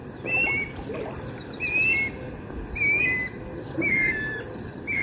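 A bird calling over and over, about once a second, each call a short high note that steps down in pitch. A faint steady outdoor hush runs underneath.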